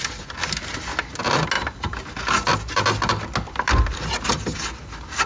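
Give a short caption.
Plastic centre console trim of a Mazda MX-5 Miata being worked loose and pulled out by hand: scattered clicks, scrapes and rattles, with a few louder knocks.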